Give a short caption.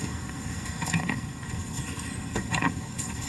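Seal-carving knife cutting into a stone seal: a low scraping with a few sharp clicks as the blade bites and chips break off.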